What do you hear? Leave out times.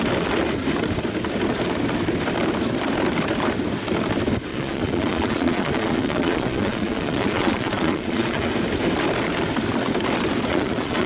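DN iceboat under sail at speed: a steady, loud rush and rumble of its steel runners skating over the ice, mixed with wind on the boat-mounted camera, with a constant fine crackle running through it.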